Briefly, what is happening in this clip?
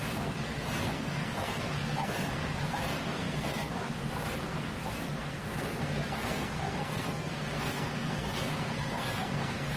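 Electric air blower of an inflatable bouncy castle running steadily with a loud, low hum.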